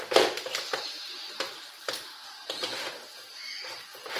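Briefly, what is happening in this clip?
Pot of thick ogbono soup simmering on the stove: irregular pops and clicks over a faint steady hiss.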